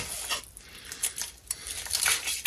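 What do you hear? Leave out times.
Knife cutting through the crispy battered skin of a deep-fried half chicken while hands pull the meat apart on a wooden cutting board: irregular crunching and tearing sounds.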